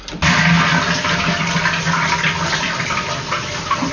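Toilet flushing: rushing water starts suddenly about half a second in and runs on steadily, with a faint steady hum underneath.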